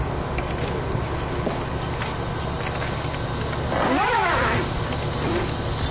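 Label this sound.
fridge lid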